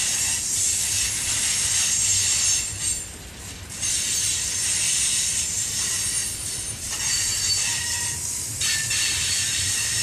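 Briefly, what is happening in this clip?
Freight train tank cars rolling past close by, their steel wheels on the rail making a steady loud hiss with a faint high squeal from the wheels.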